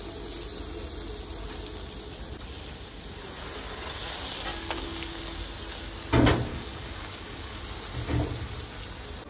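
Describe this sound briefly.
Swordfish steak sizzling on a hot grill grate while it is basted with a brush, a steady hiss.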